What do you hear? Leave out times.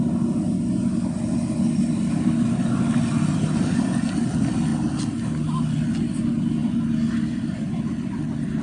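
Steady low engine drone with a constant hum, running evenly throughout.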